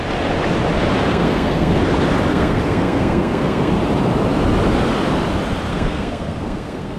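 Atlantic surf washing up over the sand at the water's edge: a steady rush of foaming water, with wind buffeting the microphone. It eases a little near the end.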